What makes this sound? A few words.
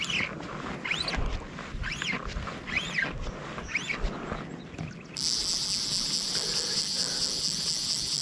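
fly reel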